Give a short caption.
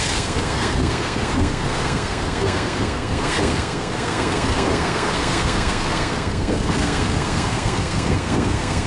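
Wind buffeting the microphone on the deck of a ferry under way, over the steady wash of water along the hull. A few brief stronger gusts break through.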